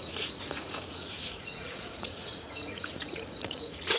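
An insect chirping steadily in short, even pulses, about four a second, with faint wet scraping and ticks of wheat grain being scooped in a stone grinding basin.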